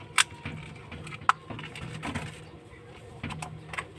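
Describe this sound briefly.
Hands handling AA batteries in their plastic-and-card blister pack and a plastic calculator: scattered clicks and knocks.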